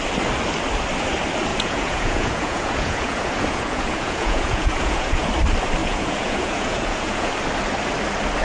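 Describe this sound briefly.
A creek's running water, a steady rushing sound.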